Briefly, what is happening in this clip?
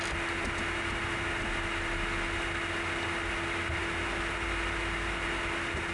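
Steady background hiss with a constant low hum.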